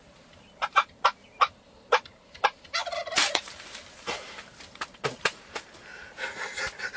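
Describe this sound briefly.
Wild turkey tom giving several short, sharp calls.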